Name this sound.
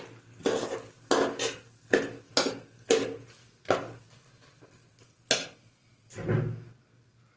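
spoon and pot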